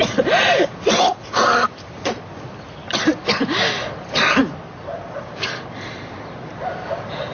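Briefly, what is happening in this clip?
A person's non-word vocal sounds.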